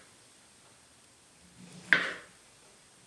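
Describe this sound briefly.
Knife cutting through a peeled kiwi and striking a plastic cutting board.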